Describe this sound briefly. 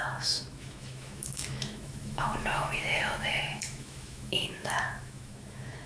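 Soft whispering in several short spells with pauses between them, over a steady low hum.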